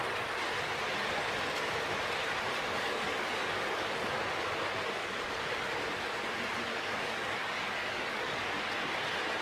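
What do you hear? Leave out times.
Märklin HO-scale model trains rolling along the layout's track with a steady rolling noise of wheels on rails.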